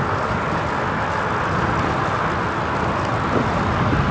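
Steady rush of riding noise from a bicycle moving along a city street: wind buffeting on the microphone with a low uneven rumble, under an even hiss of road noise.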